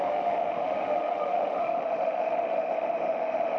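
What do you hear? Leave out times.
Sound system of an MTH Premier O gauge BNSF ES44 diesel locomotive model playing a steady diesel engine drone through its small onboard speaker, a loud, hissy, unchanging sound, as the train runs along three-rail track.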